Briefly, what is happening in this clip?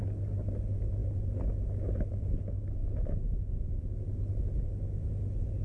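A motor running steadily with a low, even drone, with a few small clicks and knocks over it.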